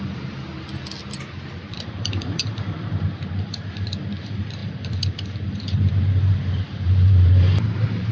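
Small metal parts of a diesel injection pump clinking together as they are handled, a scatter of sharp clicks, over a low engine-like drone that swells near the end.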